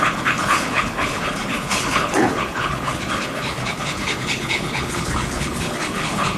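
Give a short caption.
A pit bull panting rapidly and steadily.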